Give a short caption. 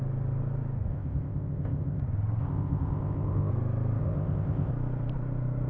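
Yamaha MT25's two-cylinder engine running under way as the bike is ridden.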